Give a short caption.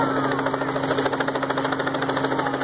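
A small two-bladed helicopter hovering close overhead: steady blade chop over a constant engine hum.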